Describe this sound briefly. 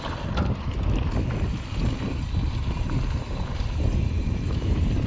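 Wind buffeting a GoPro action camera's microphone as a mountain bike rolls along a dirt trail, with a heavy low rumble throughout. Scattered sharp clicks and rattles come from the bike over rough ground.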